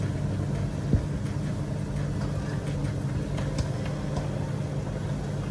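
A steady low hum with a single short click about a second in.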